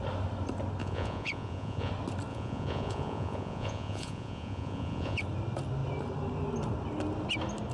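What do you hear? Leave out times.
Small birds pecking and cracking sunflower seeds in a clear plastic window-mounted feeder close to the microphone.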